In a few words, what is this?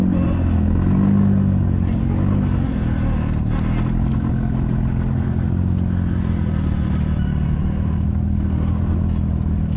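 vehicle engine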